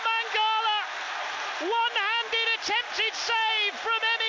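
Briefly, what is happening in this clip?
Football commentator's excited, high-pitched voice over the noise of a cheering stadium crowd just after a goal.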